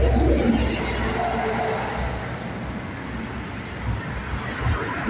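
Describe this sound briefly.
Road traffic on a city street: motor vehicles passing.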